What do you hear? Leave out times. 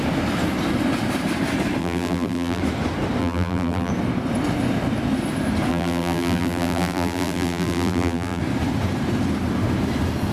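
BNSF double-stack container train rolling past at close range.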